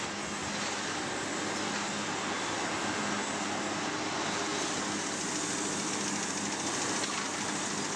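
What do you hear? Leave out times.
Large fan running steadily: a constant rushing of air with a low, even hum underneath.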